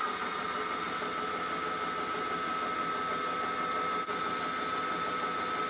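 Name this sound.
lathe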